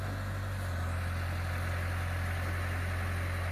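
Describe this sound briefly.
Old Caterpillar excavator's diesel engine running steadily with a deep, even hum as the machine crawls on its tracks through shallow floodwater.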